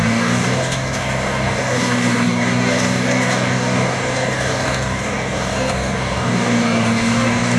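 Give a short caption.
An engine running steadily.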